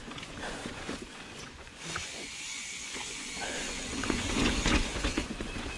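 Mountain bike riding over a dirt and rock trail: tyre noise and hiss with scattered knocks and rattles from the bike over the rocks, loudest around five seconds in.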